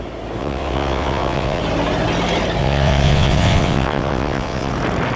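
Engine of a wooden cargo boat running steadily as the boat motors past close by through a sluice gate, over the rush of churned water; it grows loudest about two and a half to three and a half seconds in.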